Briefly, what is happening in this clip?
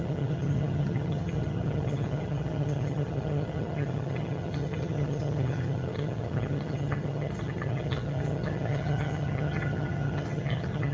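Gooseneck kettle pouring a thin stream of water onto the wet coffee grounds in a V60 dripper: a faint, steady trickle with small dripping ticks, over a low steady hum.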